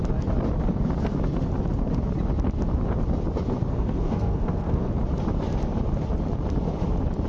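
Wind rushing over the microphone at the open door of a moving ICF passenger coach, over the steady running rumble of the train, with a few faint clicks.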